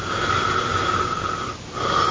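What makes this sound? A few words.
breathing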